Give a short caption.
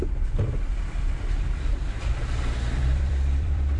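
Jeep Gladiator Rubicon driving on an off-road dirt track, with a steady low rumble of engine and drivetrain and tyre noise throughout.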